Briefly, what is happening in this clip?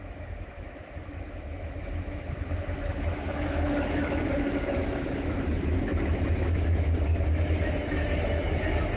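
A container freight train hauled by four diesel-electric locomotives goes past at speed.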